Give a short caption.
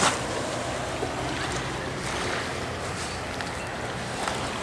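Steady wash of wind on the microphone and lapping water, with the low, steady hum of a motorboat engine out on the water.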